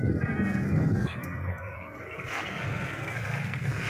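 A steady low engine hum runs throughout, louder and rougher for about the first second, then easing.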